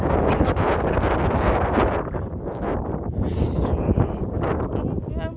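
Wind buffeting a phone microphone, making a loud, fluctuating rumble, with faint voices in the background.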